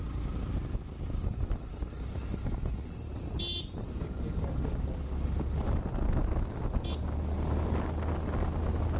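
Yamaha motorcycle engine running under way with road and wind noise, getting louder in the second half as the bike speeds up. Two short, high toots cut through, about a third of the way in and again just past two-thirds.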